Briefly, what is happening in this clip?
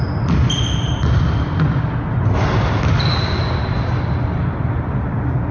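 Basketball bouncing on a hardwood gym floor in irregular dribbles. Sneakers squeak briefly on the court several times, and the impacts echo in the large hall.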